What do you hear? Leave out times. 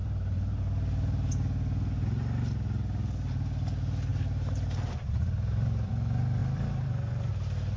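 CFMOTO ZFORCE 950 side-by-side's V-twin engine running under load, its pitch rising and falling with the throttle, with a few scattered knocks from the machine over rough ground.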